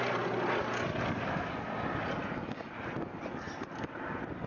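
Propeller engines of a Westland Lysander and a Hawker Sea Hurricane flying past together: the Lysander's Bristol Mercury radial and the Hurricane's Rolls-Royce Merlin V12, a steady drone that slowly fades as the pair move away.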